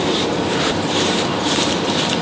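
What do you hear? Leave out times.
Silicone spatula mashing and scraping softened butter and caster sugar against a glass mixing bowl while creaming them, in irregular soft strokes.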